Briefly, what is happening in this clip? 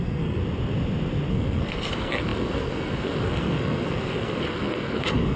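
Wind buffeting the microphone over breaking surf: a steady low rumble.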